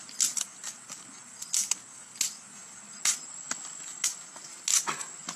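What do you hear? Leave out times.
Dry sticks and branches snapping as they are broken by hand for firewood.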